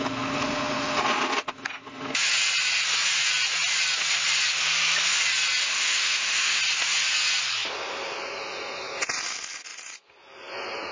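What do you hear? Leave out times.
Drill press running a step drill bit through the wall of a steel square tube.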